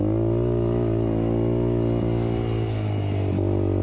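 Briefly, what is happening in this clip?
Dirt bike engine running hard while being ridden, its pitch rising and falling again and again as the throttle opens and closes, with a few short knocks along the way.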